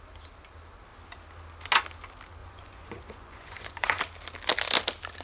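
Thin aluminium sheet being handled and bent, with one sharp crack about two seconds in and a run of crinkling and crackling near the end.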